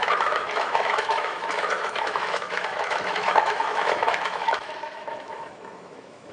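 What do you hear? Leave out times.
Ice cubes clinking and rattling inside a plastic cup as a straw stirs an iced drink through the lid.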